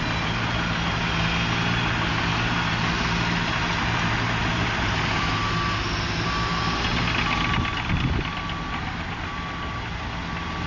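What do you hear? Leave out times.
Cat D6K2 LGP crawler dozer's diesel engine running steadily as it pushes dirt.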